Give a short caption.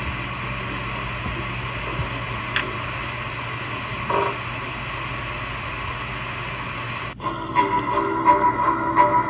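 Steady background hiss and hum from the playback of an old VHS tape over its silent title cards, with a few faint clicks.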